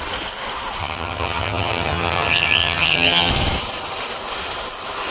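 Wind and road noise from riding along a road, with two quick bird chirps about two and a half seconds in and a brief low rumble just after them.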